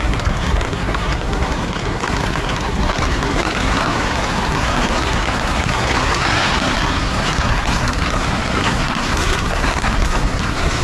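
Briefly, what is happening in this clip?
Steady rain falling: a dense hiss with many small drop ticks, over a low rumble.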